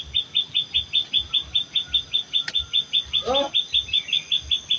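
Rapid, even, high-pitched chirping, about six chirps a second, with one short rising-and-falling animal call about three and a half seconds in.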